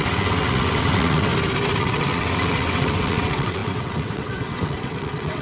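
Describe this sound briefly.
Steady ride noise from inside a moving tricycle sidecar: a continuous rumbling and rattling.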